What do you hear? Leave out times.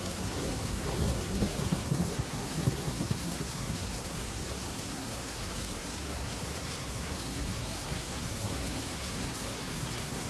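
Steady rain with thunder.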